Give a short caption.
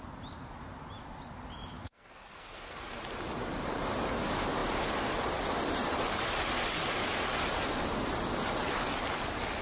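A few short bird chirps over a steady background hiss.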